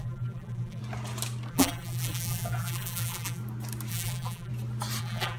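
A picture book handled on a tabletop: a knock as it is laid down about one and a half seconds in, then paper rustling, and pages flipped with soft thumps near the end. A steady low hum runs underneath.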